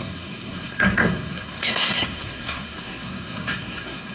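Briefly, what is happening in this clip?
Stovetop cooking: a steady hiss of a pot of water boiling with spaghetti and meat sauce simmering in a pan.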